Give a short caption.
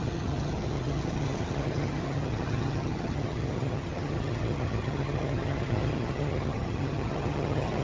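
Auto rack cars of a Norfolk Southern freight train rolling past: a steady rumbling clatter of wheels on rail.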